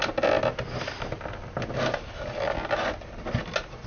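Hands handling insulated wires and pressing crimped push-on spade terminals onto the tabs of a power supply's AC inlet and switch: faint rustling and scraping with a few small clicks.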